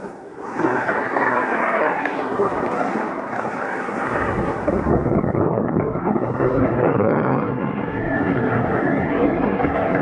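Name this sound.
skiing wind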